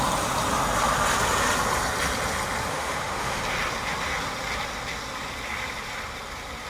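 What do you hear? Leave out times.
A vehicle passing along a rain-soaked street.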